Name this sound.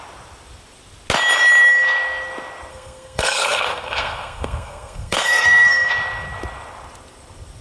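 pistol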